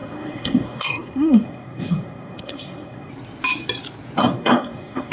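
Metal spoon clinking against a ceramic bowl of noodle soup while eating: two ringing clinks, about half a second in and near three and a half seconds in, with softer scrapes in between.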